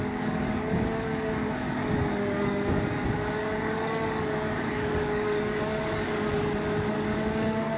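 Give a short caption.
John Deere tractor diesel engines and a PTO-driven JF 1350 trailed forage harvester running together while chopping grass for silage: a steady mechanical drone whose pitch drifts slightly now and then.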